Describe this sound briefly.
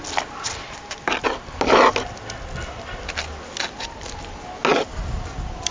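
Metal tongs scraping and tapping on a wooden cutting board and into a bread roll while scooping shredded roast beef. Irregular small clicks and scrapes.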